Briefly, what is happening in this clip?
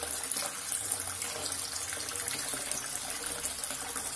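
Water running steadily from a tap.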